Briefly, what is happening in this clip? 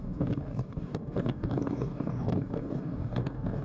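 Steady wind and road rumble on a camera riding along a street.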